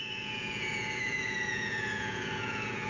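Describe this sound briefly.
CNC turret lathe's cutting tool feeding into the spinning metal part near the chuck.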